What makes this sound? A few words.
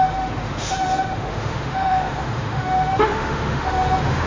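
bus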